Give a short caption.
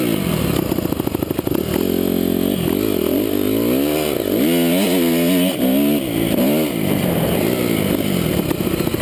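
2008 Honda CRF250R's single-cylinder four-stroke engine revving up and falling back again and again as the rider works the throttle and gears around a dirt track.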